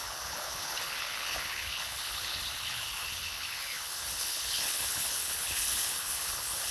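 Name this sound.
hot blade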